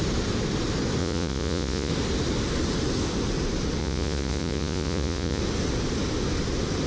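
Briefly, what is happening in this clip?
Water pouring over a low rock falls in a creek: a steady, unbroken rushing noise, heaviest in the deep range.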